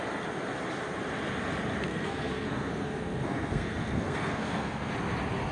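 Strong wind blowing across the microphone: a loud, steady rush with a gusty low rumble.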